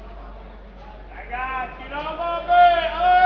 Mercato ortofrutticolo coperto, Piazza della Repubblica, Torino TO, Italie - Turin - Marché couvert aux poissons
Turin - Italie
Ambiance au marché couvert aux poissons